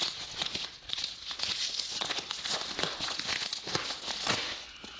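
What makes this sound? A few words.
envelope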